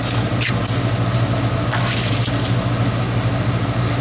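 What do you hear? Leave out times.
Paper and cardstock being handled on a cutting mat: scattered rustles, slides and light taps over a steady low hum.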